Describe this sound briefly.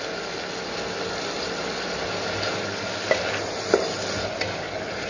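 Soaked basmati rice, green peas and cashews sizzling as they fry in hot ghee in an aluminium pressure cooker.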